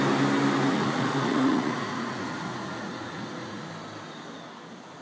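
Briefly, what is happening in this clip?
Class 170 Turbostar diesel multiple unit pulling away from the platform.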